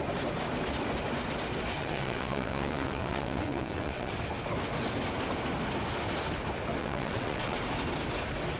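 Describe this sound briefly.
Bangladesh Railway passenger coaches running past at close range without stopping: a loud, steady noise of wheels on rail, with the clickety-clack of wheels passing over the rail joints.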